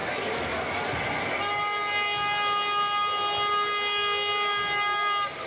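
A horn blown in one long steady note, starting about one and a half seconds in and lasting about four seconds, over crowd chatter.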